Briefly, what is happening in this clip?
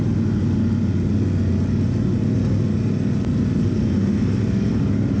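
ATV engine running steadily under way, loud and even, with no revving up or down.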